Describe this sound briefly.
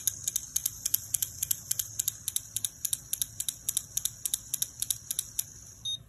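Cordless endomotor running a rotary endodontic file in reverse reciprocating mode (150° reverse, 30° forward).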